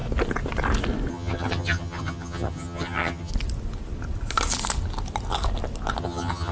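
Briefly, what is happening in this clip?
Close-miked biting and chewing of chocolate desserts.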